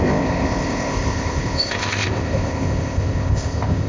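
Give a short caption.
Passenger train running past on the rails, its rumble fading as it moves away.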